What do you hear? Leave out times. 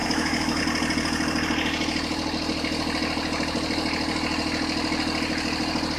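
Small tractor engine running steadily while driving a high-pressure sprayer pump.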